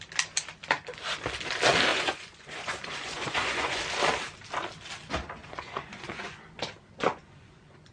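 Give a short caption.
A small package being opened by hand.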